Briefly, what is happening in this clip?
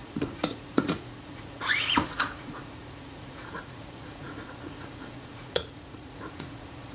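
Scalpel blade scraping dried adhesive off the metal body casting of a Kodak Retina IIIS camera.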